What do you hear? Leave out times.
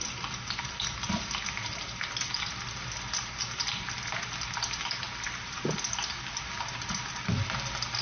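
Sliced onion rings sizzling and crackling in hot oil in a frying pan, just put in to fry to golden brown.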